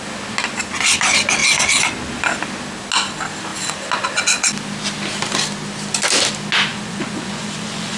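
Clicks, taps and short scrapes of small plastic cups and candy-mold trays being handled on a tabletop, in several brief clusters with one sharp tap a little over a third of the way in, over a faint steady hum.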